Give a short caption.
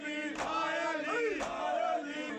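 Large group of men chanting a noha lament in unison, with synchronized matam chest-beating.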